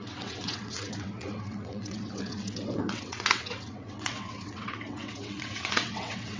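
Thin clear plastic food bag crinkling and rustling as hands handle and open it, in irregular crackles with one sharper crackle about halfway. A steady low hum runs underneath.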